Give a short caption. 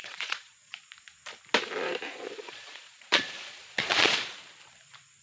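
Dodos, a chisel-bladed pruning pole, chopping into the frond bases of an oil palm.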